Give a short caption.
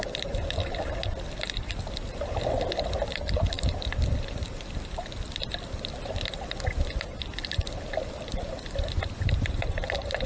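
Water sounds from a snorkeling dive: a murky sloshing wash with scattered sharp clicks and crackles, and a few low thumps.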